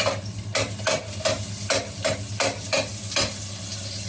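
A cooking utensil scraping and knocking against a frying pan in quick strokes, about three a second, stopping about three and a half seconds in. Under it runs the hiss of butter melting and sizzling in the hot pan.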